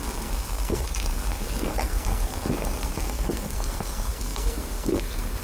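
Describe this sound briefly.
A person gulping down a drink from a plastic cup: soft swallows and small mouth and cup clicks, spread through.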